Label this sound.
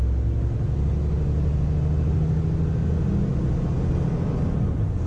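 truck engine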